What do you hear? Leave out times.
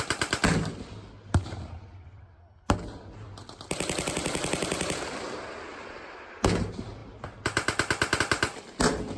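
Machine guns firing long bursts of automatic fire on a night infiltration course.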